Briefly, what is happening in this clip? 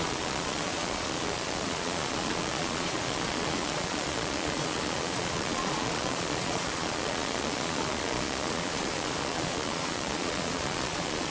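Valley stream flowing: a steady, even rush of water with no breaks or separate splashes.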